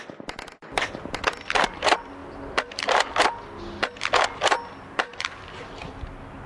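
DE M56A tri-shot spring airsoft shotgun being fired and pumped: a string of short, sharp snaps and clacks coming a few per second, then stopping.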